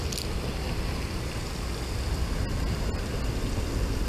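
Wind buffeting the microphone, a steady low rumble, with two brief clicks at the very start.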